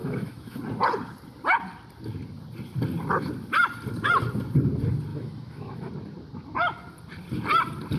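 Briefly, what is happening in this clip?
Black mouth cur hog dogs barking and yelping in short calls, about nine of them scattered through, while they bite and drag a plastic wheelbarrow, with steady low scuffling and knocking from the tub and their struggle underneath.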